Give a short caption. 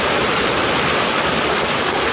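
Water pouring steadily over a small weir and churning into foaming white water below.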